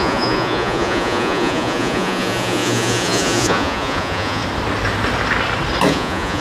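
Caterpillar 374F UHD demolition excavator at work: its Cat C15 ACERT diesel and hydraulics running steadily while the demolition jaws break concrete and debris falls. A single sharp bang about five and a half seconds in is the loudest moment.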